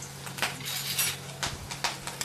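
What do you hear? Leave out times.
Chopped ginger and green chilli sizzling in hot mustard oil in a stainless steel kadhai, with a metal slotted spoon scraping and clinking against the pan in quick repeated strokes as it is stirred.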